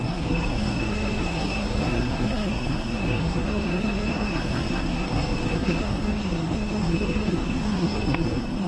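Steady engine rumble on an airport apron with a constant high-pitched whine over it, heard from inside a passenger bus.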